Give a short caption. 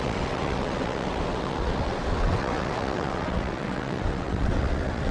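Ocean surf washing onto a sandy, rocky beach.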